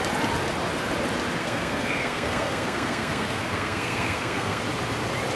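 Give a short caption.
Steady hiss of ocean surf, with a few faint distant voices.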